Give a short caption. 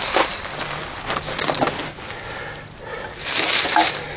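Rustling and a few light knocks as a man crouches and sits down on grass beside loose wooden 2x4 boards.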